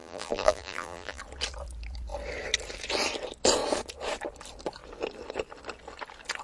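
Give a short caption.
Close-miked eating sounds: chewing and crunching on handfuls of rice topped with crispy fried onions and curry, with small biting crackles throughout.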